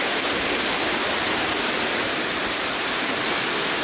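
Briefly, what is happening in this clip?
Ocean surf breaking and washing over rocky ledges: a steady rushing that swells slightly now and then.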